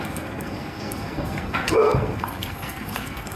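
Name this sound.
dog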